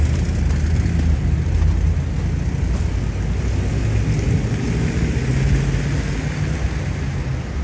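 A motor vehicle's engine running close by, with a hiss of tyres on the street, loudest through the middle and easing off near the end.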